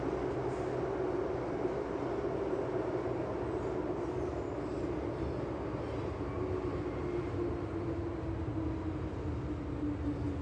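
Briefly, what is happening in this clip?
MTR M-Train heard from inside the car running through a tunnel: a steady rumble and hiss of wheels on rail with a motor tone.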